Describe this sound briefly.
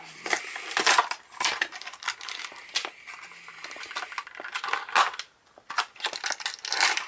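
Clear plastic blister packaging and its cardboard backing being pulled apart and handled, in irregular crackles, crinkles and tearing sounds with sharp little clicks and plastic clatters in between.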